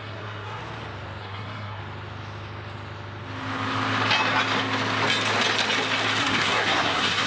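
Diesel engine of a railway ballast regulator running steadily. About three and a half seconds in, a loud gritty crunching and scraping of ballast stones being pushed and levelled by its plough comes in over the engine.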